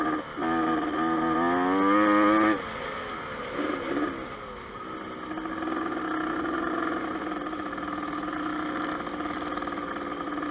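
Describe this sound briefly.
Dirt bike engine running under way, heard close from the rider's own bike.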